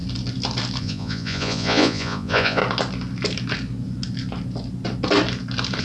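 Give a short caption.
Wet squishing and squelching of hands rubbing a bar of soap into thick lather.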